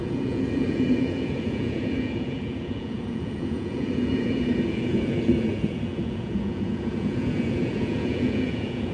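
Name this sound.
passenger train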